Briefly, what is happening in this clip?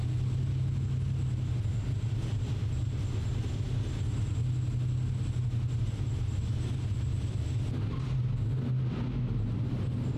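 Engine running steadily at a constant speed, a loud, even low drone with a faint high whine above it and no revving.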